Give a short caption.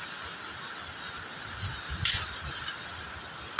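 A machete chopping into a wooden pole.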